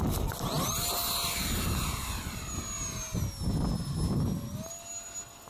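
Electric ducted fan of an E-flite Habu SS jet spooling up with a rising whine about a second in, then a loud rushing whine as the jet takes off and climbs away. The pitch dips and comes back up later with the throttle. Gusty wind buffets the microphone.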